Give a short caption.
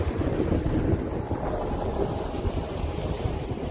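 Wind buffeting the microphone on the open deck of a moving passenger ferry, over a steady low rumble from the boat and water rushing along the hull.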